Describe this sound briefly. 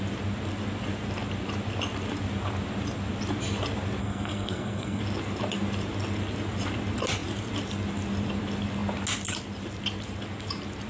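Close-miked chewing and mouth sounds of a person eating chewy fried starch snacks (spicy cimin and cilor) from a spoon.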